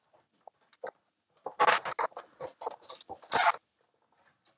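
Plastic case of a TRS-80 Color Computer 2 being handled and turned over on a desk: a few small clicks, then scraping and knocks in two clusters, about two seconds in and again about three and a half seconds in.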